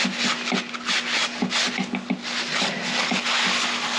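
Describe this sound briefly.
Paper towel rubbing and scrubbing inside the metal case of an old Diebold safe lock, in irregular uneven strokes, wiping out built-up dirt and grime.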